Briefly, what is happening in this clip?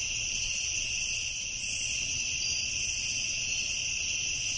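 Night-time insect chorus: a steady, continuous high chirring in two pitches that does not let up.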